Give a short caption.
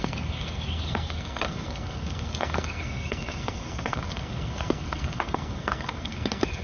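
Woodland ambience: scattered sharp ticks and short bird chirps over a steady outdoor background.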